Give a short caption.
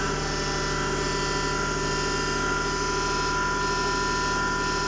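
A 120-ton hydraulic press's power unit running with a steady low hum.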